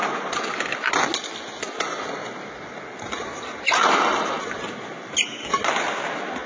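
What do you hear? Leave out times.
Badminton rackets striking a feather shuttlecock in rallies.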